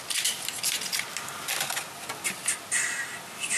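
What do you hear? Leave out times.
A string of irregular plastic clicks and rattles from a plastic Space: 1999 stun gun replica being handled while two AAA batteries are fitted into its battery compartment.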